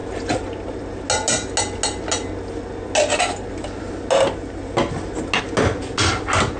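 Opened tin cans and a glass measuring cup clinking and knocking together while canned green beans are drained and tipped out. A string of sharp clicks and clanks starts about a second in, with the loudest knock a little past four seconds and a quicker run of knocks near the end.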